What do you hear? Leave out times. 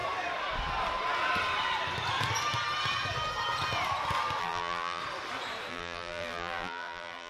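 Basketball dribbled on a hardwood gym floor amid crowd voices and shouting.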